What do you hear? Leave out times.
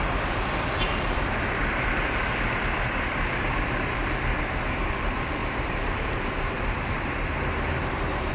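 Steady city street traffic noise.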